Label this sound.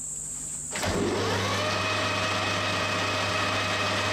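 lathe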